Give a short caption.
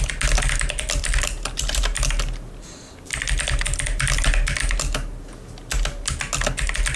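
Typing on a computer keyboard: quick runs of key clicks.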